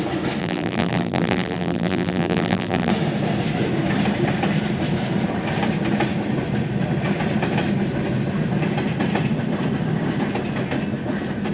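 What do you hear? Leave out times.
Cars of a mixed freight train rolling past at a grade crossing, steel wheels running steadily over the rails.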